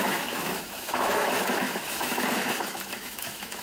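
Ice cubes poured from a bag into a plastic Igloo cooler, clattering onto ice and plastic below. A second, louder rush comes about a second in, then it tails off.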